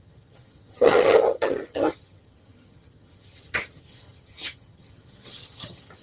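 Mostly quiet room with a brief stretch of rubbing and rustling about half a second in, then two short light clicks a little past the middle.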